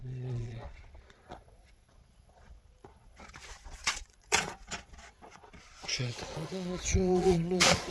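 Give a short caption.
Concrete blocks being set into wet mortar by hand: scattered knocks and taps as blocks are pressed and tapped into place. Later comes a longer stretch of scraping and rubbing with small knocks, as mortar is worked along the top of the block wall.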